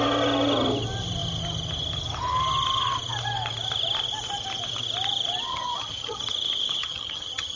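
A steady, high-pitched pulsing chorus of insects, with short bird chirps in the middle. A rough noise with a held tone sounds in the first second, and a low steady hum runs until about six seconds in.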